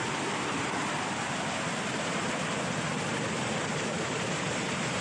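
Small waterfall pouring down between boulders in a steady rush, splashing onto a person bathing under it.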